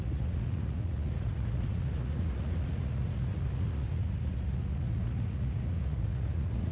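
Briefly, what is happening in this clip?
Motorcycle cruising at a steady highway speed: a constant low engine drone with heavy wind and road noise over it.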